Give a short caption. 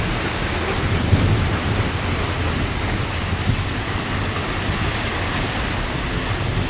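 Steady rushing noise of swollen floodwater in a stream, with a low rumble of wind buffeting the microphone.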